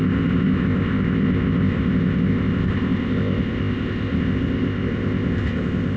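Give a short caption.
Caterpillar excavator's diesel engine running steadily close by as the machine works.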